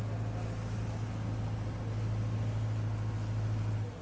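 A ferry's engine droning steadily under way, a strong low hum over a broad rushing noise. The hum drops away sharply near the end.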